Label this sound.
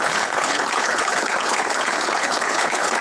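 applause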